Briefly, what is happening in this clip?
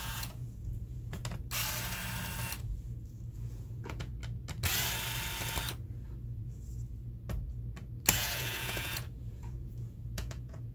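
Light clicks and taps of small plastic parts and screws being handled.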